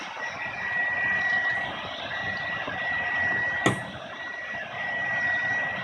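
Handheld hair dryer running steadily, a rush of air under a high, even motor whine, drying freshly applied latex colour on a leather seat. A single sharp click about three and a half seconds in.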